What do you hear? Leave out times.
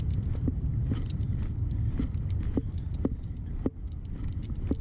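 Wind rumbling on the microphone, with the scuffing crunch of footsteps on a dry dirt path.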